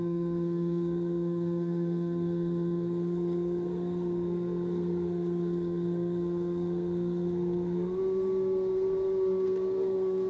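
The electric motor and propeller of a Multiplex EasyStar model plane, heard through the onboard camera as a steady whine that steps slightly higher in pitch about eight seconds in. A short crackle comes near the end.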